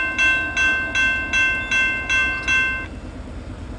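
Railroad grade crossing warning bell ringing rapidly, about two and a half strikes a second, as the crossing gates come down for an approaching train. It stops about three seconds in.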